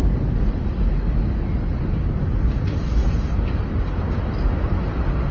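Steady low rumbling noise on a phone's microphone in the aftermath of the Beirut port explosion, with no distinct blast or impact in it.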